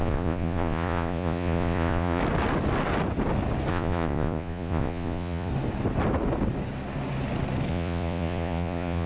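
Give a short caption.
Helicopter taking off, its rotor and turbine engine running steadily at lift-off power as it rises and climbs away.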